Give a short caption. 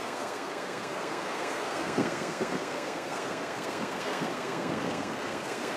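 Autorack freight cars rolling past: a steady rush of steel wheels on rail, with a few brief louder clunks from the wheels.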